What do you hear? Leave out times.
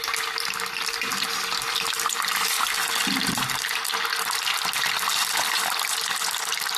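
Paneer cubes sizzling in hot oil in a pan, a steady hiss full of small crackles and pops.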